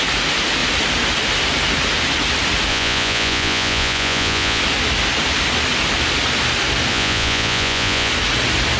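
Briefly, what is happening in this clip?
Water pouring over a low concrete dam spillway into the pool below: a steady, even rushing.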